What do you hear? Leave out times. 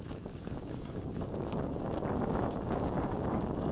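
Mountain bike rolling over a rough trail covered in dry leaves.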